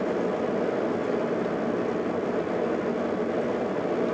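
Steady engine and road noise inside a car cruising along a road, with the engine sound quiet.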